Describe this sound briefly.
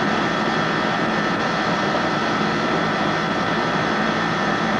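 A steady machine-like hum and hiss with several fixed whining tones, never changing in level.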